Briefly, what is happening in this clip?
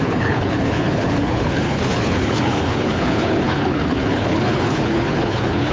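A field of dirt-track modified race cars running laps, their V8 engines under throttle. The engines blend into one steady, continuous sound that does not let up.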